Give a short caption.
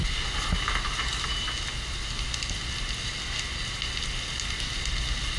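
Diced pineapple and chopped nuts sizzling in hot fat in a frying pan over a gas burner: a steady sizzle with light crackles.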